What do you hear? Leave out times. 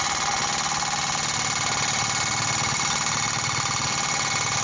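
An engine running steadily, a constant machinery drone whose tone shifts abruptly a few times.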